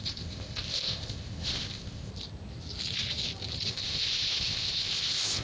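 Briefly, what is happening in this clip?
Dry sand-and-cement mix crumbled and rubbed between bare hands and let fall onto a woven plastic sheet.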